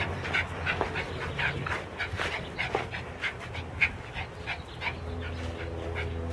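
Small white-and-tan terrier panting in quick, short breaths, about three a second, over a steady low hum. The sound cuts off suddenly near the end.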